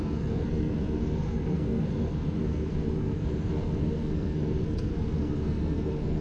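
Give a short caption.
Twin Pratt & Whitney PT6A turboprop engines of a Beechcraft King Air A100 running at low power, heard inside the cockpit as a steady drone with a pitched hum.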